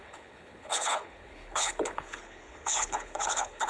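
Scratchy, rustling noise in four short bursts, the last two the longest.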